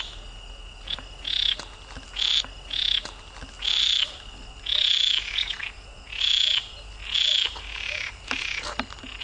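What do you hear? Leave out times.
Frogs calling at night.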